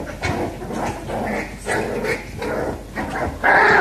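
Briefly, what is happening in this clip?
Two puppies play-fighting, with short bursts of growling and yapping and a few louder barks among them.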